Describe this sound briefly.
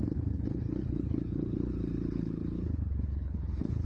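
Dirt bike engine running under way on the trail, its pitch rising and falling as the throttle changes, with knocks and rattles from the bike over the ruts.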